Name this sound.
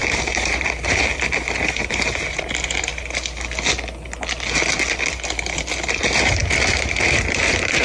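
plastic bag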